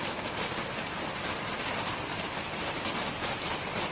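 Light rain falling steadily: an even patter of many small drops on wet ground and leaves.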